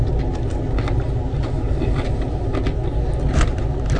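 Someone chewing a mouthful of sub sandwich, faint soft clicks and mouth sounds over a steady low room hum.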